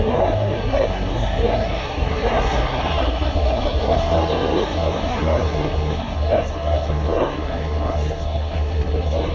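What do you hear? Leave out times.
Outdoor ambience: a steady low rumble with indistinct distant voices throughout, and a few faint ticks.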